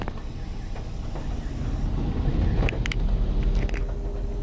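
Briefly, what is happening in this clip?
Strong wind buffeting a car, heard from inside the cabin, as a deep steady rumble with scattered taps of rain on the glass.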